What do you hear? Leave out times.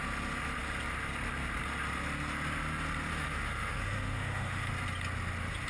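Quad bike (ATV) engine running steadily under way, its low drone shifting in pitch a few times.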